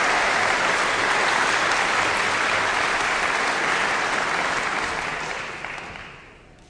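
Concert-hall audience applauding, the clapping dying away about five and a half to six and a half seconds in.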